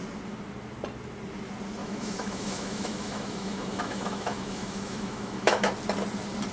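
White beans, diced vegetables and prawns sizzling and bubbling in olive oil in a stainless sauté pan, over a steady low hum. A short clatter comes about five and a half seconds in.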